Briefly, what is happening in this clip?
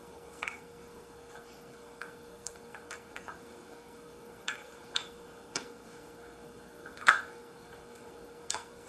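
Irregular light clicks and taps of small toy parts handled in a child's hands, about twenty scattered through the stretch.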